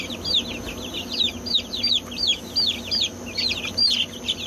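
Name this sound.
chick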